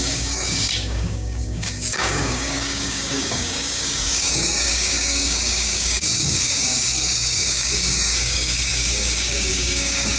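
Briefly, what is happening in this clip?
Dental equipment hissing steadily.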